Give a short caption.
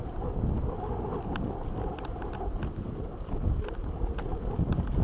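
Wind buffeting the microphone over the rumble of a mountain bike rolling along a rough dirt track, with scattered sharp clicks and rattles.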